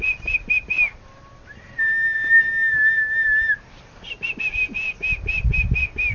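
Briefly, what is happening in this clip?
Tuneful whistling in repeating phrases: long held notes, warbling trills and groups of short falling chirps. A few low thumps come in under it.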